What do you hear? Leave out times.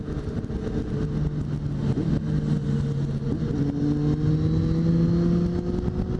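Suzuki GSX650F's inline-four engine running at road speed.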